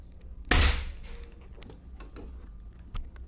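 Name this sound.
air rifle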